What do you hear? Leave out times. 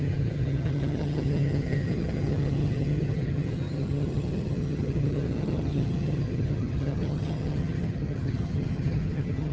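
Intermodal freight train's double-stack container well cars rolling past with a steady low rumble and frequent clicking of wheels over the rails.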